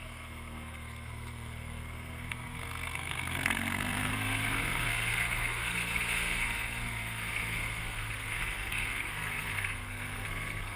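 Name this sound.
motorcycle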